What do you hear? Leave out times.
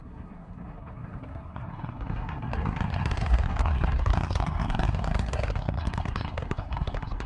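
Space Shuttle Discovery's solid rocket boosters and main engines at full thrust during ascent.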